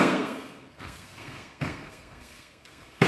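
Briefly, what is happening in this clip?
Taekwondo sparring: about six sharp thumps of kicks landing on padded chest protectors, spaced unevenly, each trailing a short echo.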